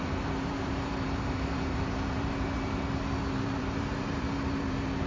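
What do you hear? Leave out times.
Steady, loud drone of a ship's engine room: running diesel machinery with a constant low hum.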